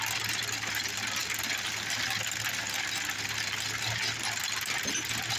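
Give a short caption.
A 1920s McCormick Deering corn binder clattering as it cuts and gathers corn stalks: a dense, steady rattle of many ticks from the knife, chains and packers, with a steady engine hum underneath.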